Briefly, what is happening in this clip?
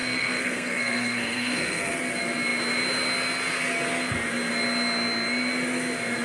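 Shark Rocket stick vacuum with self-cleaning brushroll running steadily, pushed over carpet: a constant motor whine with a high steady tone over a rush of airflow.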